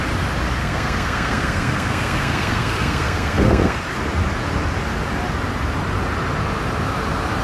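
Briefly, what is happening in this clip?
A car moving slowly through a drive-thru lane, its engine running at low speed over a steady outdoor traffic rumble.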